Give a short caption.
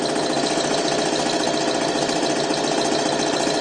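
Super 8 film projector running steadily, its motor whirring and the film transport clattering without a break.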